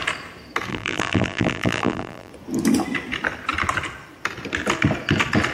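Typing on a computer keyboard: faint runs of quick key clicks with a few short pauses between them.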